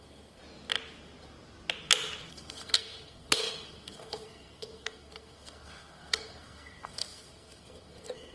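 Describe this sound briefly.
Irregular sharp clicks and light metallic knocks as hand tools and engine parts are handled during engine assembly.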